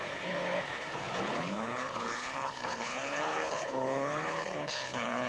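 Rally car engine revving hard, its pitch climbing sharply about a second in, then rising and falling repeatedly as the throttle is worked, over a steady hiss.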